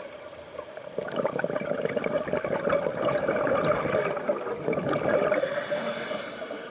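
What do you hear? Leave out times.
Scuba diver breathing through a regulator underwater.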